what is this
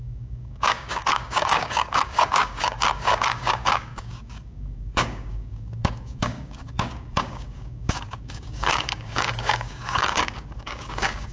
Sound effects > Objects / House appliances
large matchbox sound collection
Many sounds produced by a large matchbox through shaking, rattling etc. Recorded with Zoom H2.
matchbox, matchsticks